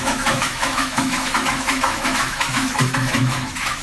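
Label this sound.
dog drinking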